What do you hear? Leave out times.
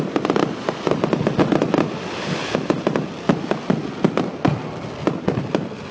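Aerial fireworks going off in quick succession: many sharp bangs and crackles in dense clusters, one after another.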